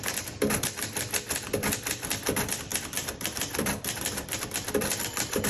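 Typing on a 1950 Royal Quiet Deluxe manual typewriter: a rapid, even run of typebar strikes on the platen, several a second.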